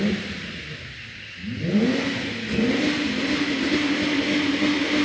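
Car engine revved in a burnout: a couple of short blips, then about one and a half seconds in it climbs and holds steady at high revs, with a hiss building above the engine note.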